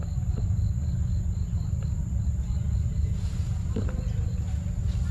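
An insect chirping in a rapid, even, high-pitched pulse that stops about two and a half seconds in, over a steady high whine and a constant low rumble on the microphone. A few faint clicks sound, one about three and a half seconds in.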